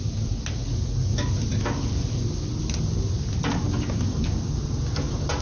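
Metal grill tongs clicking against the wire grate and the meat as slices of marinated beef are turned on a charcoal grill: scattered sharp clicks, several a few seconds apart, over a steady low rumble.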